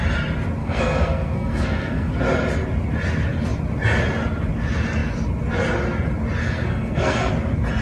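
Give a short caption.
A man breathing hard, in through the nose and out through the mouth, recovering from exertion between exercise sets.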